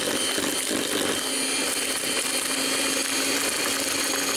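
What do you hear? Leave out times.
Roadstar electric hand mixer running steadily at speed, its beaters creaming margarine and sugar in a bowl, a thin whine over the motor noise.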